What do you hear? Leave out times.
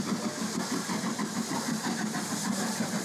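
LNER K4 2-6-0 steam locomotive no. 61994 The Great Marquess, a three-cylinder Gresley engine, working a train past with pulsing exhaust beats and hissing steam, growing louder as it approaches.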